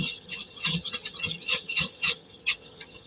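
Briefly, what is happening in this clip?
A thin stick stirring nail polish and vegetable oil in a metal baking tray.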